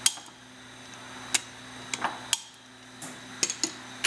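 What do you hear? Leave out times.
Irregular sharp metallic clicks and clinks from a hand wrench as the hex-socket bolts on a gear pump's end plate are tightened to 40 foot-pounds, over a steady low hum.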